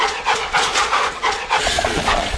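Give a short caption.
A dog panting in quick, irregular breaths.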